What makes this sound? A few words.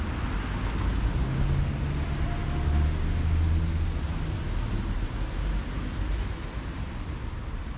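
traffic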